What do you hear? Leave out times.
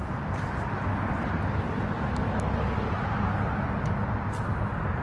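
Steady road traffic from a busy street.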